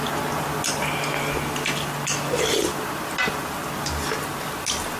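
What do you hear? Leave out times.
A person chewing and slurping ramen noodles up close.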